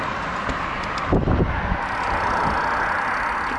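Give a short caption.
Wind rushing over a chest-mounted action camera's microphone while an enduro mountain bike rolls along, its tyres hissing on the road.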